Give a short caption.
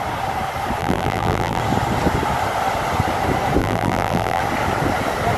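A peloton of road racing bicycles sweeping past close by: a rush of many tyres on tarmac mixed with the fine clicking of freewheel hubs.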